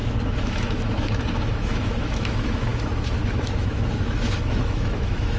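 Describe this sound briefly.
Vehicle engine running, a steady low rumble heard from inside the cabin, with a few faint clicks.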